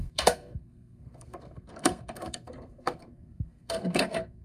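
Plastic clicks and rattles as the snap-fit side covers of a Kyocera EcoSys M2540 printer are unclipped and handled. There is a sharp click about half a second in, a cluster of clicks around two seconds, another at three, and a longer rattle around four seconds.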